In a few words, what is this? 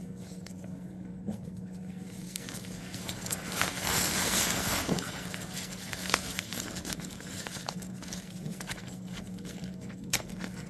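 scissors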